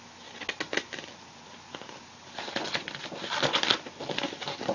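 A picture book's page being turned: faint paper rustling and handling, starting about halfway through and loudest near the end, after a couple of light taps about a second in.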